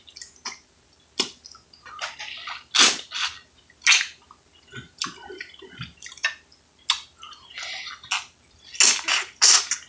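Close-up wet eating sounds of a ripe mango being bitten and sucked from the hand: scattered smacks, slurps and chewing, with two of the loudest wet smacks near the end.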